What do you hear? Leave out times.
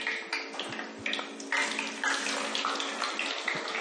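Food frying in hot oil in a pan, a continuous crackle of many small pops and sizzle, with a faint steady hum beneath.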